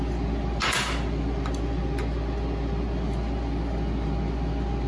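A sharp metal-on-metal tap about half a second in, on a bent bolt clamped in a bench vise as it is worked straight to take out a high spot. After it comes a steady low shop hum with a few faint ticks.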